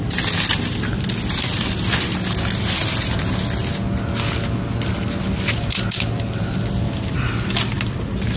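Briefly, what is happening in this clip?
Dry twigs and sticks rustling and cracking as they are handled and laid as kindling, with scattered sharp snaps, two of them louder than the rest.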